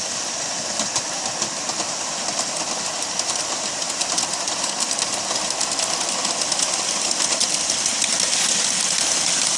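A 7¼-inch gauge ride-on miniature train, with an orange diesel-outline switcher hauling riding cars, rolls past. It makes a steady running noise with quick, irregular clicking of wheels over the rail joints, and grows louder as it comes closer.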